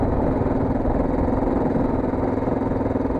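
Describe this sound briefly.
Enduro motorcycle engine running steadily while the bike rides up a rocky dirt track, heard from a camera mounted on the motorcycle.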